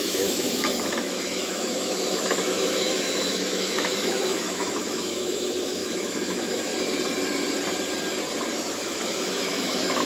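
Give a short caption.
Electric carpet scrubbing machine running steadily as it is pushed over carpet: a continuous motor hum with a brushing hiss, with scattered light clicks.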